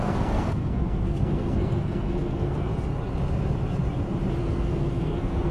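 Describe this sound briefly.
Road and wind noise inside a moving car.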